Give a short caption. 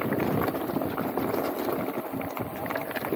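Mountain bike rattling and clattering over a rough, rocky trail on a fast descent: a dense, irregular run of knocks from tyres, suspension and frame.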